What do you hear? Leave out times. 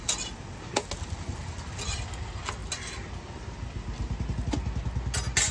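A metal spatula clinks and scrapes on a flat iron griddle several times, over a steady low rumble of motor traffic.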